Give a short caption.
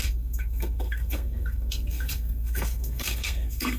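A flathead screwdriver and fingers working a metal hose clamp loose on a sump pump discharge pipe. The sound is a string of scattered small clicks and scrapes.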